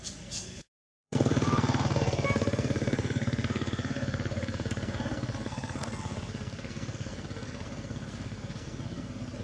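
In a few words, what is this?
engine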